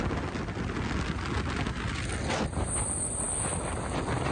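Wind buffeting the microphone of a phone held out while riding a two-wheeler along a highway, a steady rush of wind and road noise. One louder gust about two and a half seconds in.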